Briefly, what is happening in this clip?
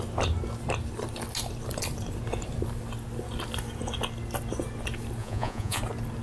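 Close-miked chewing: a person eating butter chicken, rice and naan by hand, with many irregular wet mouth clicks and smacks. A steady low hum runs underneath.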